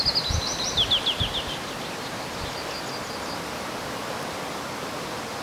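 A songbird singing a quick phrase of short, high, falling notes in the first two seconds, with a few fainter notes a second later, over steady outdoor background hiss.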